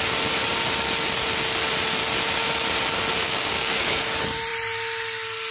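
Portable on-site crankshaft grinding machine working on a journal of a MAN B&W 9L27/38 engine crankshaft: a steady motor whine over a harsh rushing grinding noise. About three-quarters of the way through the rushing drops away, leaving the whine and a low hum.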